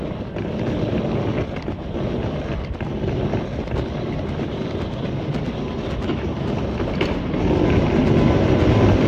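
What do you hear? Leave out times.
Wheeled suitcases rolling over tiled and paved ground.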